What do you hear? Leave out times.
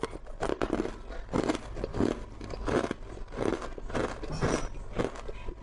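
Hard clear ice being crunched and chewed in the mouth.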